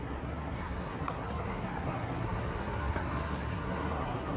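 Car moving slowly, heard from inside the cabin: a steady low rumble of engine and tyres, with one light click about a second in.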